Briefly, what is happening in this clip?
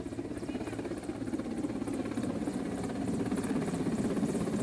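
Mil Mi-17 twin-turbine transport helicopter flying in low, its rotor beat and turbine noise growing steadily louder as it comes closer and descends overhead.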